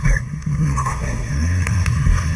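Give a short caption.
Arctic Cat 1100 Turbo snowmobile's turbocharged four-stroke twin running under throttle.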